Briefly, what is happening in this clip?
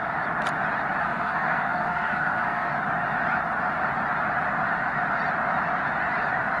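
A vast flock of snow geese calling all at once, countless honks merging into a continuous, unbroken din.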